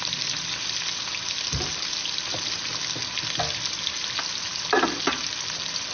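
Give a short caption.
Sliced onions sizzling in hot oil in a nonstick kadai with garlic and green chillies, stirred with a wooden spatula, with a few sharp knocks.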